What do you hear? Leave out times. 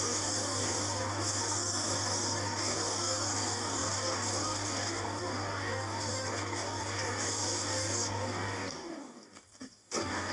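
Metal lathe turning a cast iron flywheel: a steady motor hum under the hiss of the cutting tool on the rim.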